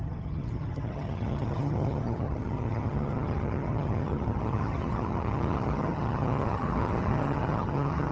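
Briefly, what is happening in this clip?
Road traffic noise.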